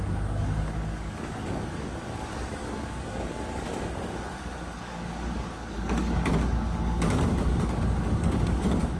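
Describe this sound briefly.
A jeep's engine and road noise heard from on board while it drives along a rough dirt road, a steady low rumble with rattling.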